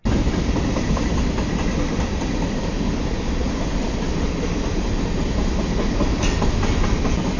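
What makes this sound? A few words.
freight train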